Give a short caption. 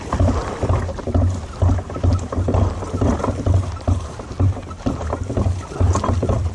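Horse-drawn box cart pulled by a fjord horse, its cart and harness giving irregular knocks and rattles over dull thuds.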